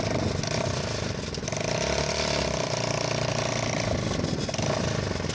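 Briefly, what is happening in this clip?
A motor vehicle running steadily under way, a loud continuous engine and road noise.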